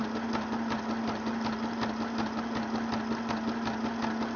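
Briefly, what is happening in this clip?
Janome Sew Mini sewing machine running, its motor humming steadily as the needle zigzag-stitches through cardstock.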